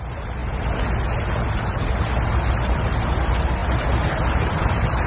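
Crickets chirping steadily over a faint low rumble, swelling in over the first second: the stock "crickets" effect for an awkward silence after a joke falls flat.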